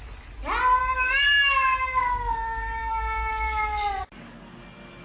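Domestic cat giving one long, drawn-out meow lasting about three and a half seconds, rising sharply at the start and then sliding slowly down in pitch; it cuts off suddenly.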